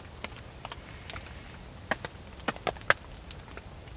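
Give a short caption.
Spruce-wood fire crackling faintly.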